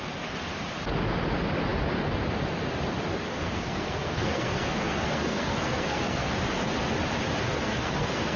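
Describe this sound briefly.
Steady rush of water flowing over the rocks of a shallow stream.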